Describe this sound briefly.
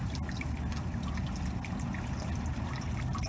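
Water dripping and trickling during rain.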